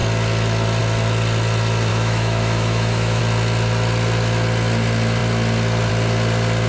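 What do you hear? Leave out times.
Backpack leaf blower's small engine running steadily at idle, with a strong low hum that holds the same pitch throughout.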